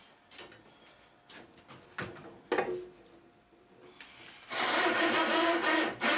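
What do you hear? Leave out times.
Clunks and knocks of an outboard motor being handled.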